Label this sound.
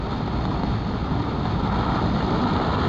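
firework fountain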